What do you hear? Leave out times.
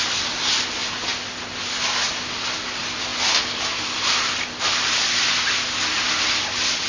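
Adidas nylon track pants rustling in irregular swishes as the wearer shifts about and his hands slide into the pockets and over the fabric.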